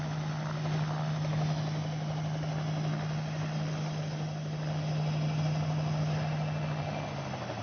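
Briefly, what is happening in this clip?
Helicopters running close by.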